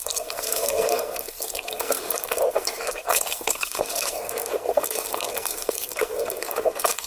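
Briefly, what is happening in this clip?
Slurping and chewing of saucy instant noodles eaten with chopsticks: wet sucking slurps and chews with many sharp lip smacks and clicks, coming in repeated mouthfuls.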